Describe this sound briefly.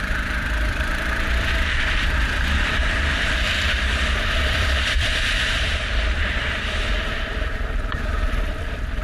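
ATV engine running while riding, with wind rumbling on the microphone.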